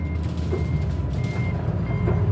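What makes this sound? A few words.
reversing alarm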